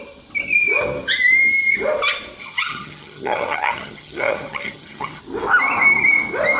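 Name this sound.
dog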